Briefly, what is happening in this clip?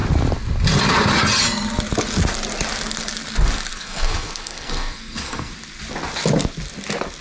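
Oven door opening and a metal baking sheet being pulled out of the oven and set down: a series of metal clanks and knocks.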